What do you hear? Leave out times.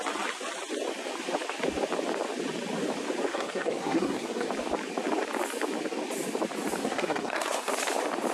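Passenger train running at speed, heard from an open coach door: a steady rush of wheels on rail and wind, broken by frequent clicks and rattles from the track.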